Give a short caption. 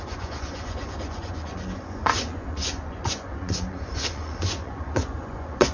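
Eraser rubbing over a pencil drawing on a sketchbook page.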